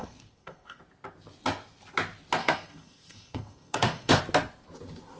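Mini Phillips screwdriver turning out the screws of a Lenovo ThinkPad L440's bottom cover: a run of small, irregular clicks and scrapes, with a few louder ones about three and a half seconds in.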